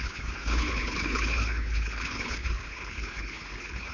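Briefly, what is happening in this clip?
Honda CR250 two-stroke motocross bike engine running while riding, revs rising and falling with the throttle. Gusts of wind buffet the microphone now and then.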